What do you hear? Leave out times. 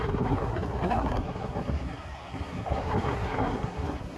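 Wind buffeting the microphone.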